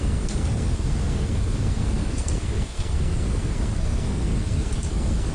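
Computer mouse clicks, faint and sparse: a few single clicks and quick pairs spread over several seconds, over a low steady room hum.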